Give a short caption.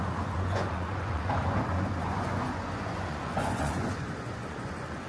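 Road traffic on a town street: cars and trucks driving past.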